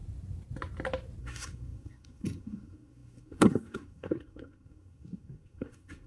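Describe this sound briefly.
Scattered, irregular clicks, taps and crackles of hands handling a small freshly caught fish, hook and fishing line, over a steady low rumble.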